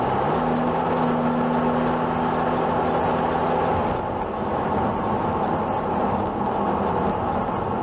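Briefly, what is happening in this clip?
Steady road and engine noise inside a moving car's cabin on an asphalt highway.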